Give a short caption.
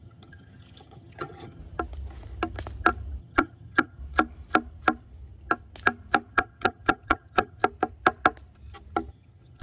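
A knife chopping on a wooden cutting board.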